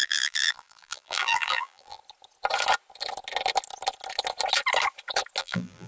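Light clicks and taps of small metal and plastic parts being handled, with a screwdriver, as power amplifier ICs are fitted to an amplifier board's heatsink. A quick run of clicks comes first, then scattered louder taps and scrapes.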